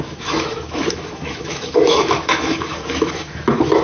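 Hot water poured into frying spring-onion masala paste in an aluminium pot, hissing and steaming, while a wooden spatula scrapes and stirs it against the pot in irregular strokes.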